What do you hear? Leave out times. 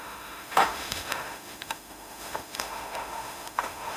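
Hands working over a metal rifle scope at a workbench, rubbing a weathering finish onto it: scattered small clicks and taps with short crinkling rustles.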